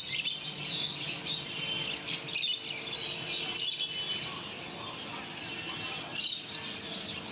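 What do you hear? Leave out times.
A roomful of caged pet birds, budgerigars among them, chattering and chirping together without a break, many high-pitched calls overlapping. A faint steady hum runs underneath.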